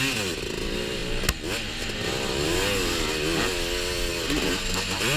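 Honda TRX250R's single-cylinder two-stroke engine at full race effort, its revs rising and falling several times as it accelerates and shifts down the track. A single sharp knock cuts through about a second in.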